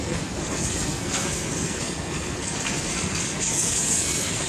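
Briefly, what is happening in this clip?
Freight cars (covered hoppers, a centerbeam flatcar, tank cars) rolling past close by: a steady, loud rumble of wheels on rail with clickety-clack over the rail joints.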